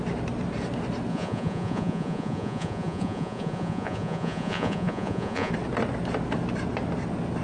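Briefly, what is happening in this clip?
Wooden toothpick picking and scraping in the gaps around a Bosch dishwasher's plastic push buttons to clear sticky food build-up.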